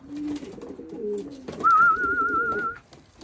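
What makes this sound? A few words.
pigeon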